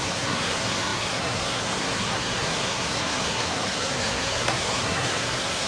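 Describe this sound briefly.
Steady rushing of a waterfall and its stream: an even, unbroken water noise.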